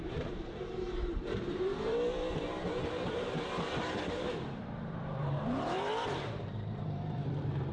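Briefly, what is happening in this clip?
Nissan 240SX drift car's engine revving hard through a drift run, its pitch rising and falling as the throttle is worked.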